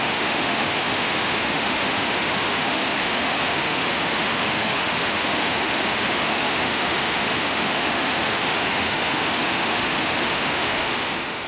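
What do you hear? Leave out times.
Water pouring over Bloede Dam's spillway: a steady, loud rush.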